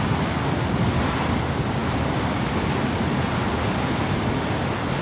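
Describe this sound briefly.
Steady rush of sea and wind from a ship under way: water moving past the hull and wind blowing on the microphone.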